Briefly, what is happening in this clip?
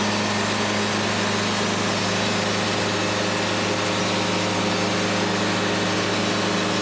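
Wood-Mizer LT70 band sawmill running steadily under load as its new band blade cuts lengthwise through a black walnut log.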